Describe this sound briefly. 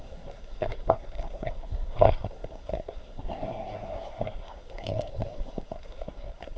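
Muffled underwater sound through a waterproof camera housing.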